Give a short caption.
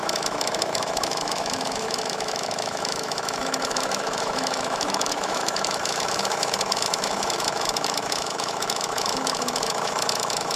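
Outboard motor running steadily at trolling speed, with a fast, even rattle, pushing a small boat slowly across the water.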